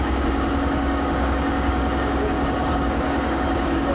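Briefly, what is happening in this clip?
The engine of a Venetian vaporetto (water bus) running steadily as the boat cruises, heard from its open deck, with a steady low hum.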